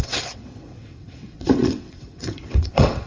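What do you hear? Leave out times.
A string of irregular knocks and clatters, about six, as puzzle pieces are picked up and set down on a wooden surface.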